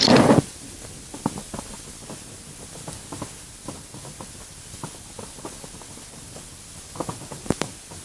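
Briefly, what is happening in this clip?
Distant fireworks display.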